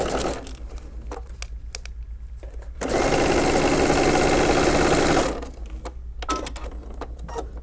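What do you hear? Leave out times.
Sewing machine stitching a quarter-inch seam on quilt fabric in three runs of fast, even stitching with short stops between them.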